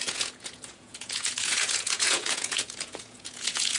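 Plastic wrapping on a trading-card box crinkling as it is handled, in irregular bursts that are busiest around the middle.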